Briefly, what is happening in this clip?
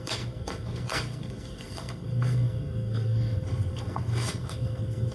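Handling of small plastic items and packaging: scattered clicks and taps.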